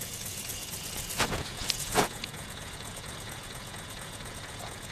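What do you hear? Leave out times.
K'nex model V8 engine running on its battery-powered motor: the plastic crankshaft, rods and pistons turning with a steady fine mechanical rattle over a low motor hum.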